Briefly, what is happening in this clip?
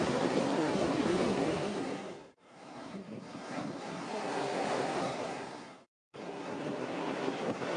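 Fast white-water river rapids rushing steadily.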